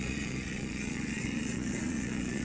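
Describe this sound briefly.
Handheld electric power tool grinding the carved lettering off a polished granite plaque, a steady unbroken grinding, with a portable generator's engine running underneath.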